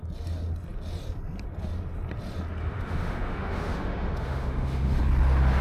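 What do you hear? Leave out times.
Wind buffeting the microphone on a moving bicycle, a steady low rumble, with a car passing in the oncoming lane.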